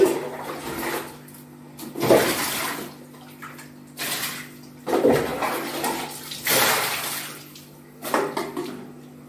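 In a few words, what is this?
water splashing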